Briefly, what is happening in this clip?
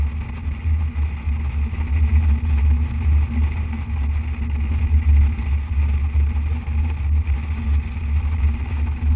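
Motorcycle riding along at a steady speed: engine running and wind rushing past the microphone, a steady low rumble throughout.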